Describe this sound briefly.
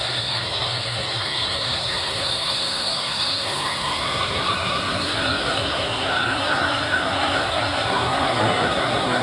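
Boeing 757-300's twin jet engines running at low power.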